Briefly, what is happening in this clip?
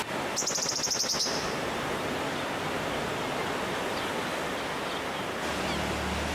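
Sea waves washing against a rocky shore, a steady surf noise that swells now and then, with some wind on the microphone.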